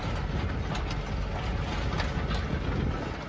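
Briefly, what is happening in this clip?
Lovol 504 diesel tractor engine running steadily under load while pulling a two-bottom plough through the soil, with several sharp knocks and clatters along the way.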